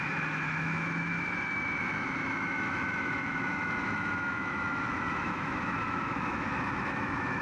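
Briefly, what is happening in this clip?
Boeing 767-200's jet engines spooling down after the aircraft stops at the gate.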